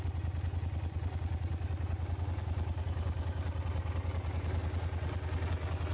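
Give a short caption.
Yamaha TDM900's 900 cc parallel-twin engine idling steadily.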